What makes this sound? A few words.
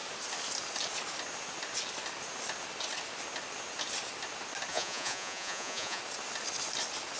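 drinking straws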